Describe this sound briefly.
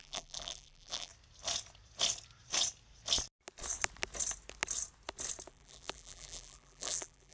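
A hand mixing salted diced cucumber in a stainless steel bowl: a quick run of short scraping, crunching strokes of the pieces against the steel.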